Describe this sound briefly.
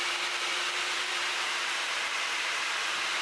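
Two 70 mm 12-blade electric ducted fans on a model Boeing 767 freighter, run up on the bench: a steady whine over rushing air.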